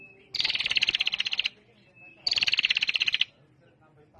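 Female prinia (prenjak) calling in fast trills, two about a second long and a second apart, each a rapid even run of high buzzy notes: the chattering ngetir call that is used to lure other prinias.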